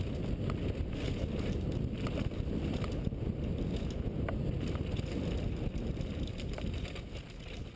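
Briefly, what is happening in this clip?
Wind buffeting a helmet-mounted camera microphone over the rumble and rattle of a freeride mountain bike descending fast over a rough dirt trail, with scattered sharp knocks from the bike.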